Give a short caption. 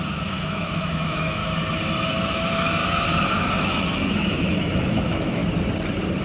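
Translohr rubber-tyred tram passing close by, with steady electric motor whine over running noise.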